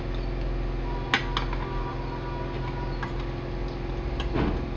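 Metal ladle clinking and scraping against a stainless steel cooking pot as pieces of meat are stirred: a few sharp clinks, the loudest about one and a half seconds in, over a steady low hum.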